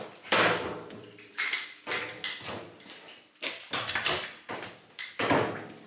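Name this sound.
milking machine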